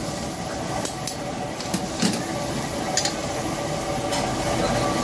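Mutton sizzling in a karahi while a metal spatula stirs and scrapes it, with several sharp clinks of metal against the pan.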